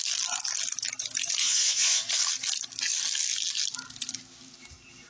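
Paper food wrapping being handled and crinkled, a dense run of small crackles and rustles that fades out about four seconds in.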